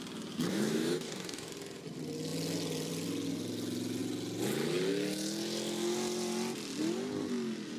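Chevrolet pickup truck engine revving hard under acceleration, its pitch climbing and dropping back about three times as the driver gets on and off the throttle, the rear tyres spinning in loose dirt.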